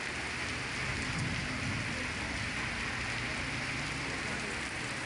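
Heavy rain pouring steadily onto a wet street.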